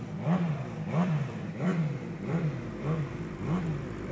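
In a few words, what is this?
engine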